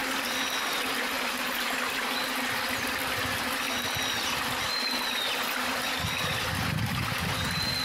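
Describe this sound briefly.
Outdoor nature ambience: a steady hiss like trickling water with insects buzzing.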